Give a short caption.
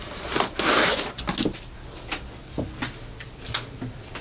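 Unpacking noise: cardboard box flaps and foam packing blocks being handled, rubbing, scraping and knocking with irregular clicks.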